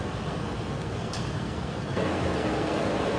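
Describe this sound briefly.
Steady road noise with a low hum of idling vehicle engines.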